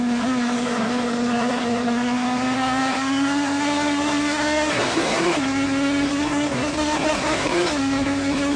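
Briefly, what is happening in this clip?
Legends car's Yamaha motorcycle four-cylinder engine at racing speed, heard from inside the cockpit. The engine note climbs steadily and drops sharply several times as the driver lifts and shifts through the corners.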